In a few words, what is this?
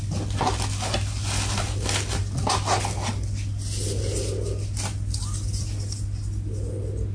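plastic wrapper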